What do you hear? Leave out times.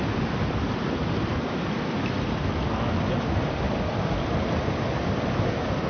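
Spring water running steadily from a pipe spout and splashing down, a continuous even rushing.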